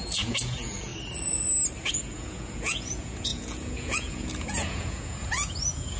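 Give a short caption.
Animal calls.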